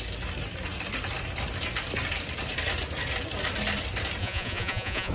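Shopping cart being pushed across a smooth store floor, its wheels and wire basket rattling steadily.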